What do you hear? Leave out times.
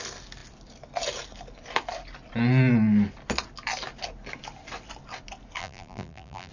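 Close-miked crunching and chewing of a raw green chili pepper, with crisp crunches scattered throughout.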